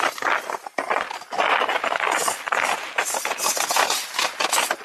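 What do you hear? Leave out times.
Irregular rattling and clicking of a bicycle and its fittings jolting over the road while riding.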